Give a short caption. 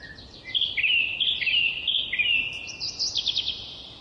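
Songbirds singing.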